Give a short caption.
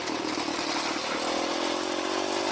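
Dirt bike engine running on the trail at low revs, its note uneven.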